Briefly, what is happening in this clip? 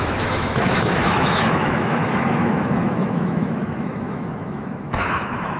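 Aerial fireworks bursting.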